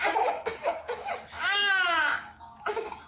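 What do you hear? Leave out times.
Baby crying in short sobbing cries.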